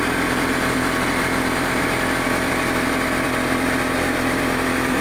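Steady mechanical drone of a running motor, with a constant low hum and no change in level.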